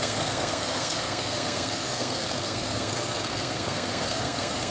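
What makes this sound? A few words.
frying food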